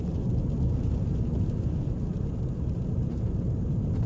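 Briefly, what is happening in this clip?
Steady low rumble of a car's engine and tyres heard from inside the cabin while driving on a wet road.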